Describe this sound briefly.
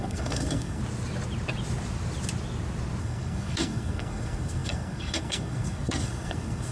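Chickens clucking softly over a steady low hum.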